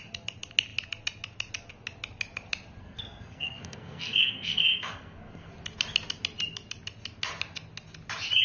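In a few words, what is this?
bulbul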